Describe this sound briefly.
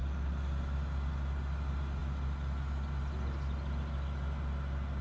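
Low diesel truck engine sound, as played by an RC model's sound unit, idling steadily.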